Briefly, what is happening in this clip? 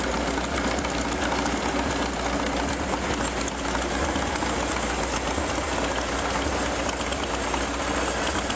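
International AS06 tractor engine running steadily, driving grain gristers and a roller mill.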